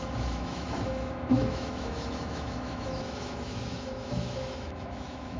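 Cloth wiping over wooden shelf slats: a faint rubbing, with one light knock a little under one and a half seconds in.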